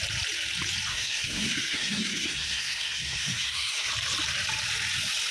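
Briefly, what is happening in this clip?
Fish deep-frying in hot oil in a pan: a steady sizzle with scattered small pops, and one sharp clack just after it begins.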